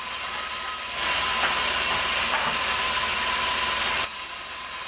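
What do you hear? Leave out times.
Sawmill saw running with a steady whine, repeatedly biting into a large ulin (Bornean ironwood) log.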